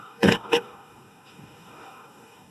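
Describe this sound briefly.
Water tipped out of a shot-through plastic milk jug splashes onto concrete. A few sharp taps follow.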